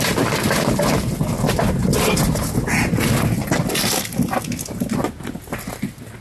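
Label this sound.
goat hooves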